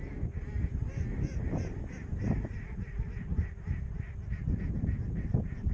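Strong wind buffeting the microphone, a low uneven rumble, with a faint high call repeating about three times a second over it.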